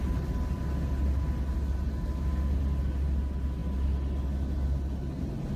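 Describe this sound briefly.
Turboprop hurricane-hunter aircraft's engines and propellers droning steadily, heard inside the cabin, with a thin steady whine over the low drone.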